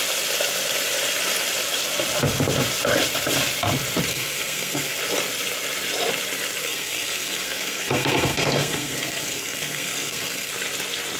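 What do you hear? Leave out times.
Steak and green onions sizzling in butter in a nonstick frying pan: a steady hiss that slowly dies down. A few sharp clicks and knocks cut through it.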